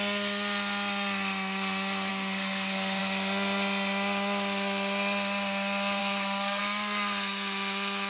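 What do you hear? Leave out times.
Two-stroke chainsaw running at full throttle while its bar cuts through lake ice, the engine note steady and dipping slightly a few times as the cut loads it.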